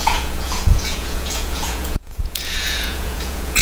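Steady low electrical hum with faint room noise in a lecture recording, a soft low thump about a second in and a brief dropout a little after two seconds; a man starts clearing his throat right at the end.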